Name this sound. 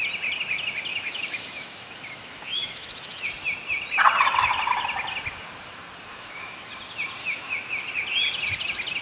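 wild turkey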